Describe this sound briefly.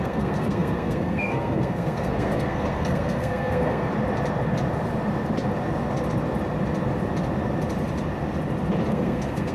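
Running noise inside the cabin of a JR Hokkaido 789 series electric limited express at speed: a steady rumble of wheels on rail with occasional sharp clicks and a faint steady high tone.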